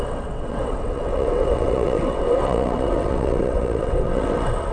Sound effects > Objects / House appliances
Dragging a cup on the table
Dragging the coffee cup on the wood table
cup, dragging, table